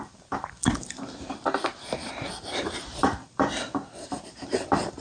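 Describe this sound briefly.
A black drawing stick scratching across paper in short, irregular strokes as a sketch is scribbled in.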